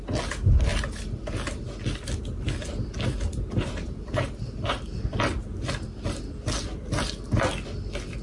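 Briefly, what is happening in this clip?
Knife cutting and scraping along a raw mackerel fillet on a plastic cutting board: a run of short, irregular scrapes and taps.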